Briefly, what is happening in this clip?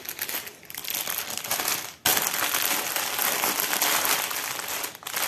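Clear plastic bags crinkling and rustling as small zip bags of diamond-painting drills are handled and packed into a larger plastic bag, broken by a few brief pauses.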